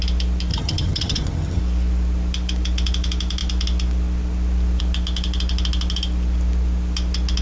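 Koken Zeal 3/8-inch flex-head ratchet with the new 72-tooth mechanism being ratcheted by hand, the pawl giving fine, rapid clicks in four short bursts.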